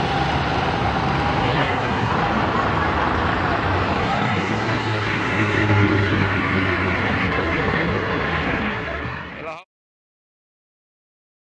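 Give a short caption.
Diesel bus engine running as a school bus drives past close by.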